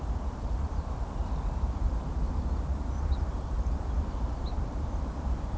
Haidfeld, Vienna City Limits - Haidfeld (schuettelgrat, excerpt)
Fieldrecording, Dusk, Transition